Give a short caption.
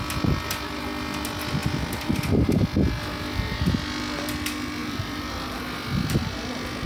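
Electric cotton candy machine's spinning head running with a steady motor hum as candy floss is spun.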